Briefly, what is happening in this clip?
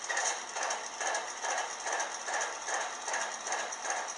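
Sound decoder of an HO-scale ScaleTrains CSX GE Tier 4 GEVO model, loaded with a GE Evolution-series Tier 1 diesel sound file, playing its locomotive sounds through the model's small speaker.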